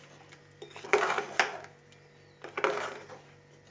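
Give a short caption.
Metal ladle stirring curry in a pressure cooker pot, scraping and clinking against the metal sides in four short bursts.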